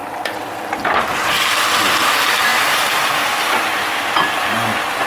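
Marinated thin beef slices tipped from a plastic container into a hot wok of sautéed garlic and onion: a couple of knocks, then a steady, loud sizzle and crackle of the meat and marinade hitting the hot oil from about one and a half seconds in.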